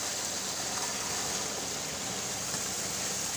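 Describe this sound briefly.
Speedboat outboard motor running steadily at cruising speed, a low even hum under the rush of water from the hull and wake.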